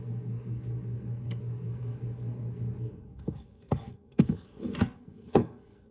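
A steady low hum cuts off about two and a half seconds in. Then about five sharp clacks follow as a plastic ladle knocks against the mixing bowl and baking tray while thick rice-flour batter is scooped and poured into banana-leaf molds.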